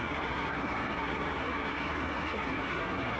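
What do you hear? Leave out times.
Steady machine drone of fire-engine motors and pumps running at a building fire, with distant voices calling out now and then.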